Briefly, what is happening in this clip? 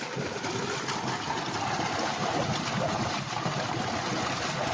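Water gushing steadily from a pump's outlet pipe into a concrete tank, with a faint steady hum under it.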